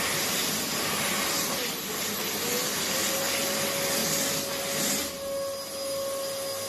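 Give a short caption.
World Dryer Airforce high-speed hand dryer blowing, a rush of air over a steady motor whine.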